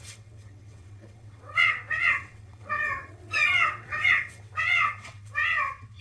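Bengal kitten meowing repeatedly. About ten short, high meows start about one and a half seconds in, often in quick pairs.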